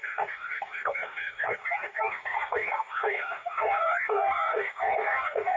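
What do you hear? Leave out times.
Combined recorded calls of rails.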